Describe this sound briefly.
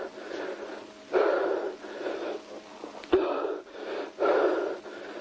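A person breathing hard in loud, rasping, wheezing gasps.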